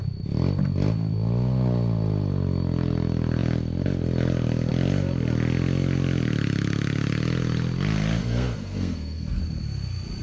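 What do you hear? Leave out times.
Dirt bike engines running hard on a steep trail climb.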